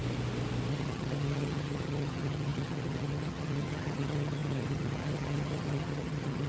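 Motor cruiser's engine running steadily under way, a constant low drone.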